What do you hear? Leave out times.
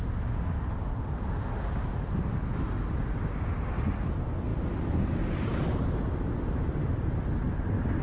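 A car driving on a road, with steady wind rumble on the microphone and tyre noise.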